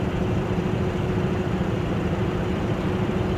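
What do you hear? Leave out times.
Diesel engines of two coupled shunting locomotives running at idle, a steady drone that holds the same pitch throughout.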